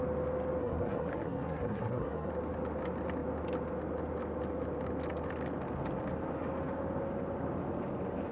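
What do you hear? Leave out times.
Steady cabin noise of a car being driven.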